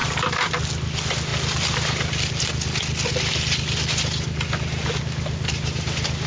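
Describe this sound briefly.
Grapes being hand-picked.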